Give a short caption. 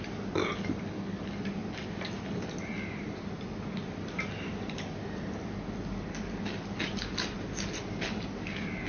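Close-up eating sounds: chewing and lip smacking, with many short, sharp mouth clicks scattered throughout over a steady low hum.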